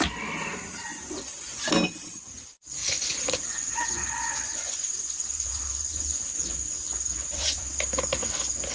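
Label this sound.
rooster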